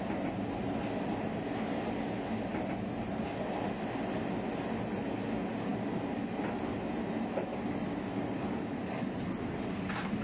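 Moroccan ONCF passenger train running steadily on the rails, heard from inside the carriage: an even running noise of wheels and coach, with a few faint clicks near the end.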